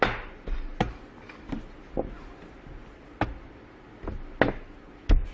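About ten sharp knocks and taps on a tabletop at irregular spacing as a small metal mug is handled and set down.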